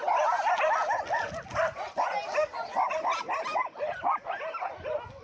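Dog yipping, a rapid run of short high calls, several a second.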